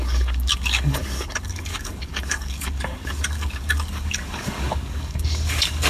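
A person chewing a mouthful of hot dog sandwich: irregular wet mouth clicks and smacks, the sharpest about a second in and near the end, over a steady low hum.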